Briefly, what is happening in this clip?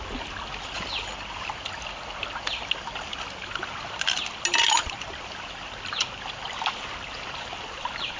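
Shallow stream trickling over rocks.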